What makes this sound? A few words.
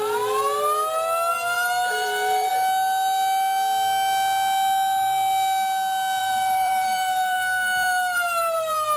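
siren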